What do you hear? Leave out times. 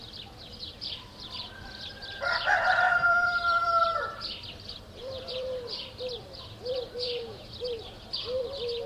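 Morning bird chorus.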